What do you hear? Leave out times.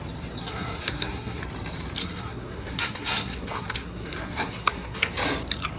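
A person slurping and chewing spicy stir-fried instant noodles (Buldak Bokkeumtang-myeon) eaten with chopsticks: scattered wet slurps and chewing noises.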